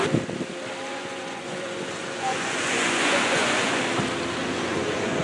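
Surf washing on the beach with wind on the microphone, under the steady drone of a small motorboat's outboard engine running past offshore. The wash of surf and wind swells about halfway through.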